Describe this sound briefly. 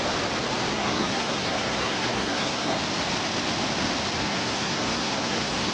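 Shiraito Falls, a wide curtain of many thin waterfalls pouring down a cliff into the stream below, making a steady, loud rush of falling water.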